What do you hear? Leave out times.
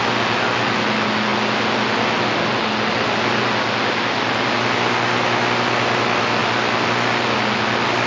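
Steady static hiss from a CB radio receiver, with a faint constant hum underneath.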